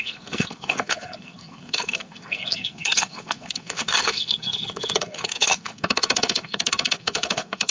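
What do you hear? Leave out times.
Scattered metallic clicks and clinks of hand tools and engine parts as the flywheel rotor is fitted back onto the crankshaft of a Honda Astrea Grand motorcycle engine.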